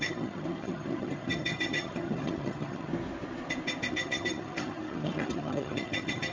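Ratchet wrench on a long handle clicking in four short bursts of quick, ringing clicks, a couple of seconds apart, as bolts on a bus diesel engine's flywheel housing are turned. A steady low hum runs underneath.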